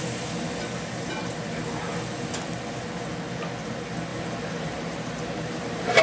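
Chicken curry gravy bubbling and sizzling steadily in a nonstick pan over a gas flame after water has been added. Near the end comes one short, louder pitched sound.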